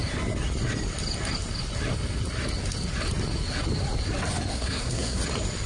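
Wood fire crackling, with scattered small pops and ticks, over a steady high insect trill.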